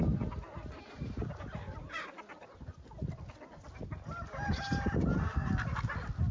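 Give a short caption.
A large free-range flock of chickens clucking.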